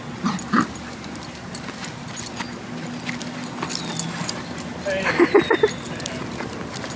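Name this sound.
dog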